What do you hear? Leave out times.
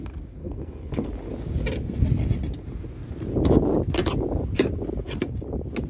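Fixed-grip quad chairlift in motion: irregular metallic clicks and clanks from the haul rope and chair running over the tower sheaves, over a low rumbling rush.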